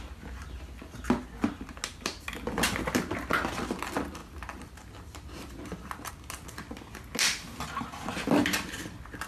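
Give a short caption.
Hollow plastic Easter eggs being handled: halves pulled apart and pressed shut, giving light plastic clicks and rattles.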